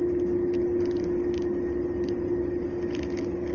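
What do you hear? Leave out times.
Steady machine hum holding one low pitch, with faint light clicks scattered over it.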